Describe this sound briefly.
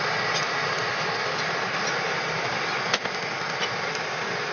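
Scattered knocks and clatter of cast metal discs being handled into a foundry oven's racks.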